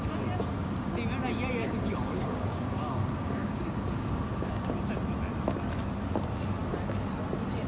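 High-heeled boots clicking on brick paving, a few scattered heel strikes over steady street background noise.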